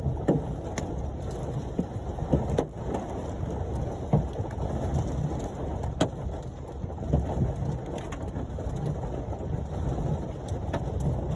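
Large hailstones and heavy rain pelting a Ford Mustang, heard from inside the car: a steady rush of rain with sharp, irregular bangs of hailstones striking the roof and body, about a dozen of them standing out.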